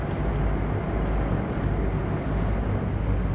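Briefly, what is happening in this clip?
Car ferry's engines running with a steady low rumble, heard on the open car deck, with a couple of sharp knocks.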